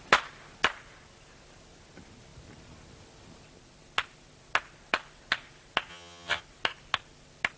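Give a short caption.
Finger snapping.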